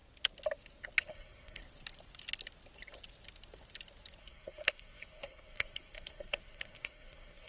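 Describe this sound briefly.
Underwater ambience heard through a submerged camera: a low rumble of moving water dotted with many irregular sharp clicks and crackles.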